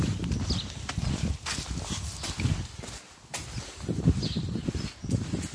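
Footsteps on dirt and straw, an uneven run of low thuds, with rumbling on the microphone as the phone is carried.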